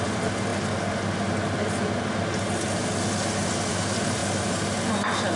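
Handesh batter of jaggery frying in hot oil in an iron karahi, a steady sizzle. Two brief, louder sounds come near the end.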